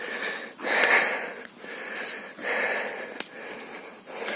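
Wild boar injured by a car breathing hard with a rasping wheeze, one laboured breath about every second.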